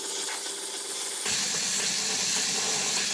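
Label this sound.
belt sander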